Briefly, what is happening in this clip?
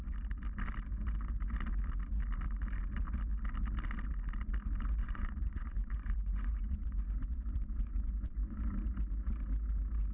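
Trek 29er mountain bike riding over a rocky dirt trail, heard through the camera mounted on the bike: a loud, steady low rumble of tyre and wind noise with frequent small rattles and clicks from the bike over bumps.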